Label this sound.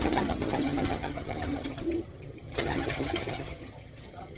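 pigeon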